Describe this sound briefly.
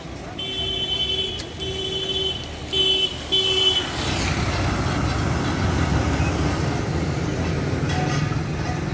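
Street noise with motor vehicles passing and horns sounding.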